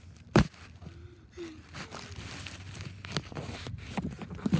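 Rustling and crinkling handling noise with scattered knocks, the loudest a single sharp knock about half a second in.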